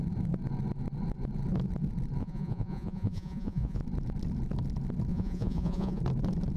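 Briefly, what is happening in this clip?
Steady low rumble of wind buffeting an action camera's microphone on a mountain bike's front fork, mixed with tyre and trail noise as the bike rolls downhill over dirt at speed.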